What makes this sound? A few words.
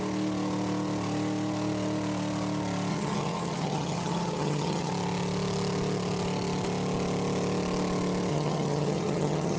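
truck engine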